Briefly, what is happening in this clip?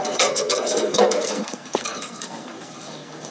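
Rainbow lorikeet climbing about its wire cage.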